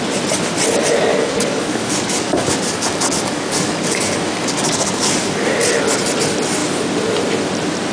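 Soft scratching and rustling of a feather toy being swept across a tiled floor, with kittens' paws patting and scrabbling at it, and one sharp tap about two seconds in.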